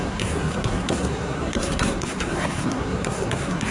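A stylus writing by hand on a tablet screen: faint, irregular taps and scratches.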